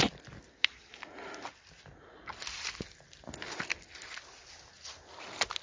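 Footsteps through dry brush and grass, with twigs and stems crackling irregularly and a few sharper snaps.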